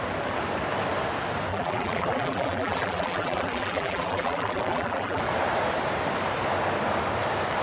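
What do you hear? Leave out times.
Steady rushing and splashing of fountain water jets falling into a basin.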